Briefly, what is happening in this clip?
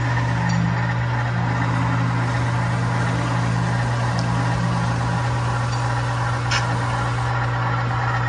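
Sound-equipped HO scale model diesel locomotive idling.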